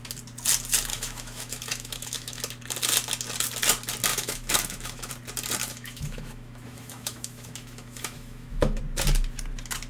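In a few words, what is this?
foil wrapper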